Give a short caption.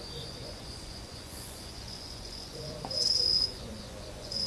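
Night insects singing: a steady high pulsed trill throughout.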